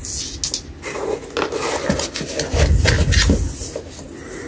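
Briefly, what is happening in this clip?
Flat shoelaces rubbing and sliding through the eyelets and over the leather upper of an Air Jordan 1 Low as hands thread and pull them tight. Irregular rustling and small clicks, with a few dull bumps as the shoe is handled.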